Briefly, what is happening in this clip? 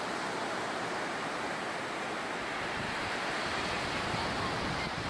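Steady wash of ocean surf breaking on the beach, with wind on the microphone.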